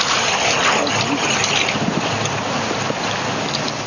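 Steady rushing of water falling over an iced-up waterfall, a continuous even roar with a few faint ticks.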